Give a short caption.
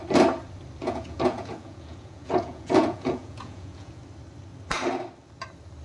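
Metal ladle scraping and knocking against a metal kadhai while stirring diced turnip sabzi.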